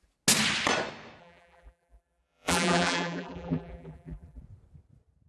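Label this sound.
rifle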